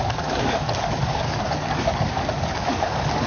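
Hooves of the horses drawing the Gold State Coach clip-clopping on the road, over a steady background din.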